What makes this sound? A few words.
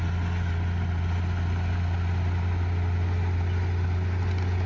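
bulldozer engine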